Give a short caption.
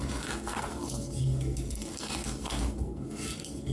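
Hands kneading and squishing slime mixed with foam beads and sequins, giving many small irregular crackles and clicks.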